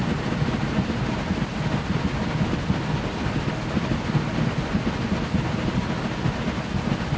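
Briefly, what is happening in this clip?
Steam-hauled passenger train running along the line, heard from an open carriage window: a steady low rumble of the coaches on the track, mixed with wind buffeting the microphone.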